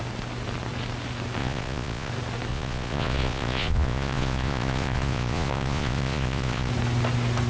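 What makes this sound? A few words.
horse hooves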